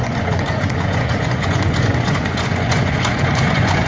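A horse-drawn carriage rolling over cobblestones: a steady low rumble from the wheels, with light clip-clop of hooves growing louder near the end as the pair of horses comes closer.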